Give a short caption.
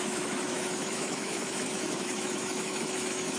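A boat's engine running steadily at a constant pitch, with an even hum and no change in speed.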